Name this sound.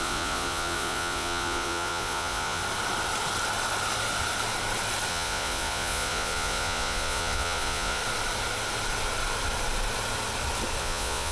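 fire hose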